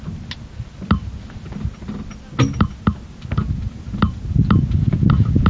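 Wind rumbling on the microphone of a hang-glider-mounted camera, with scattered sharp clicks and knocks from the glider held on the ground; the rumble grows louder over the last two seconds.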